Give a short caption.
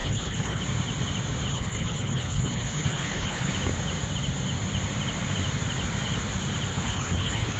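Night insects chirping in a steady, rapidly pulsing high trill over a constant low rumble.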